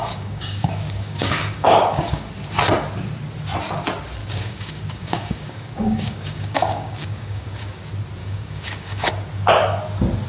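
Macaque mouthing and licking a baby monkey's head: irregular wet smacks and clicks, the loudest about one and a half and two and a half seconds in, over a low steady hum.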